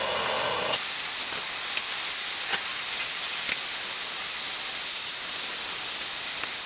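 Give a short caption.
Handheld gas torch flame hissing steadily as it melts gold in a small clay crucible.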